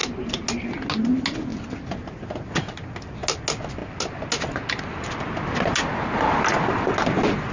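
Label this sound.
spray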